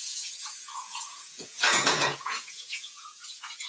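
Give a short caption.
Kitchen clatter with running water.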